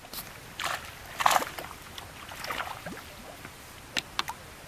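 A hooked tilapia splashing at the water's surface as it is pulled in, in a few irregular bursts, the loudest near the middle. A couple of short sharp clicks follow near the end.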